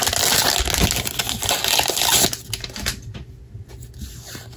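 Foil wrapper of a Pokémon Shining Fates booster pack crinkling and tearing as it is ripped open by hand. The loud crackle stops about two and a half seconds in, leaving only faint rustling.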